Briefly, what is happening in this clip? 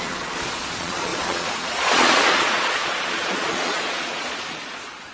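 Ocean waves washing in.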